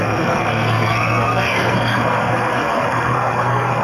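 A road vehicle's engine running with a steady low hum, with a faint high whine that rises in pitch about one and a half seconds in.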